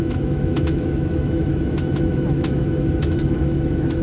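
Airliner cabin noise: the jet engines give a steady hum with high whining tones over a rumble. A few light clicks and rattles come through it.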